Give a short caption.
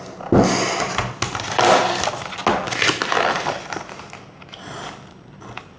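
Paper pages of a large picture book rustling and crackling as the book is handled and set down, with two sharp knocks.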